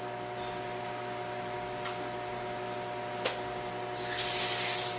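A steady kitchen-appliance hum with a few constant tones, with two light clicks, then about four seconds in a brief hiss of salt being sprinkled over raw chicken fillets.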